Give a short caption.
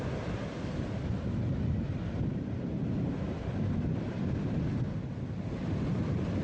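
Rough sea surf breaking and washing onto a sand beach: a continuous rushing of waves, with wind buffeting the microphone.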